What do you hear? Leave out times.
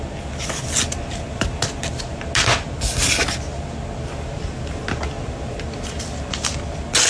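Trading cards being handled and flipped through by hand: scattered soft clicks and brief sliding swipes of card on card.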